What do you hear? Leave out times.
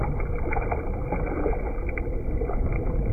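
Water lapping and splashing around a kayak being paddled, with many small irregular splashes.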